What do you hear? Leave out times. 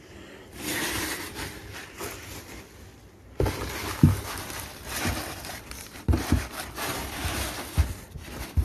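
Crumpled packing paper rustling and crinkling as hands dig through a cardboard box.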